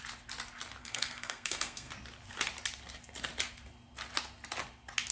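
Crinkling and crackling of the shiny plastic anti-static bag holding the Arduino board as it is handled and opened: a run of irregular sharp rustles and clicks.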